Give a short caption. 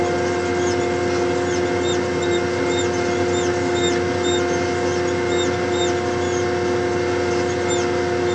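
McCormick XTX tractor running steadily under load as it pulls a disc harrow, heard from the cab, a constant drone with a steady whine in it. Faint high squeaks recur irregularly throughout.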